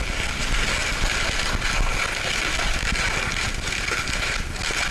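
Inflated latex modelling balloon squeaking and rubbing as hands twist it into a cluster of bubbles, with scattered short clicks.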